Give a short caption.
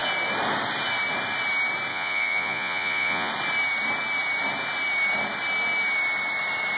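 Jet turbine of a jet-powered Kenworth semi drag truck running while the truck sits at the line: a steady high-pitched whine over a constant rushing roar.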